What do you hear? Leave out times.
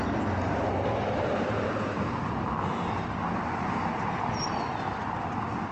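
Outdoor street noise.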